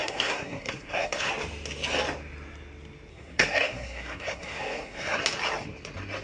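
Metal spoon scraping and stirring around a metal pressure-cooker pot of rice and milk, in repeated strokes, with a few sharp clinks against the pot. This is rice kheer being stirred while it cooks down and thickens.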